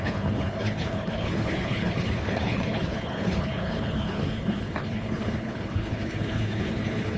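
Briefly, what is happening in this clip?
A vehicle engine running steadily, a low hum whose pitch drifts a little, with a few scattered knocks.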